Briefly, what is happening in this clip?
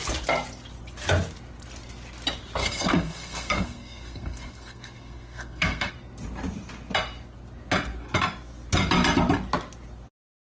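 A metal spoon scooping and scraping avocado flesh from its skin, with scattered clicks and knocks of utensils.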